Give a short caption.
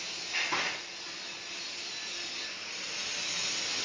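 DC TIG welding arc on 16 mm stainless steel plate, from a KorWeld 350 A TIG welder.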